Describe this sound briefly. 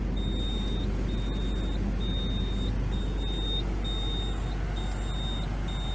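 Hyundai Robex 235 LCR-9 excavator's diesel engine running steadily at idle, about 860 rpm.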